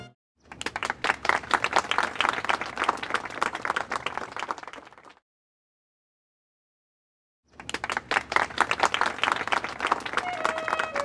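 Applause from a crowd, in two stretches of dense clapping with about two seconds of dead silence between them.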